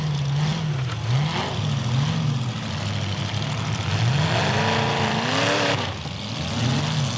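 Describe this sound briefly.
Several demolition derby cars' engines revving hard, their pitch rising and falling again and again as the drivers gun forward and back, with a few knocks of cars hitting.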